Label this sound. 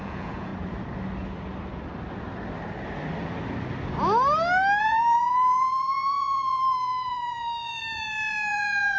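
fire engine siren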